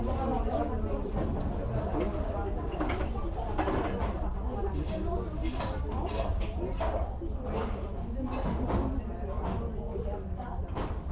Rixensart, Belgique - Busy restaurant
Very busy restaurant on a sunny sunday afternoon.